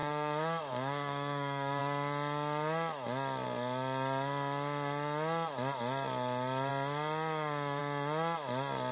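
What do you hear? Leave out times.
Chainsaw engine running hard.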